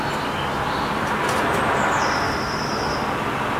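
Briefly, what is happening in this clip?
Thin, high bird calls over a steady hum of city traffic.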